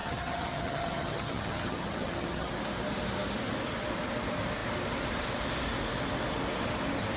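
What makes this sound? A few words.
traffic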